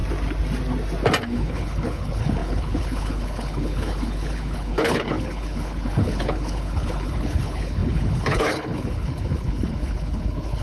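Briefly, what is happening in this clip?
Steady low rumble of wind buffeting the microphone.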